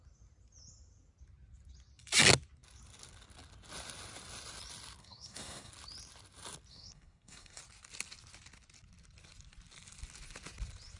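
Green cloth tape ripped off the roll in one short, loud tear about two and a half seconds in, followed by quieter rustling and crinkling as the tape and a thin plastic bag are handled. A few short bird chirps sound in between.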